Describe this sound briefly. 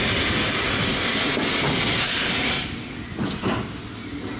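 A steam-hauled train's ex-Reichsbahn coaches squeal with steady high tones as they brake into a station.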